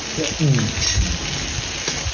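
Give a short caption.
Beef and vegetables sizzling steadily in a frying pan on a portable butane gas stove, with a few sharp clicks of chopsticks and tongs against the pan.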